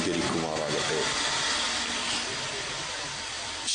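A man's voice preaching for about a second, then a pause of nearly three seconds filled only with steady hiss, before he speaks again at the very end.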